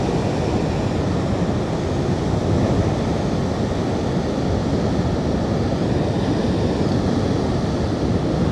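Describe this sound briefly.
Heavy ocean surf breaking on rocks: a steady wash of waves with wind on the microphone.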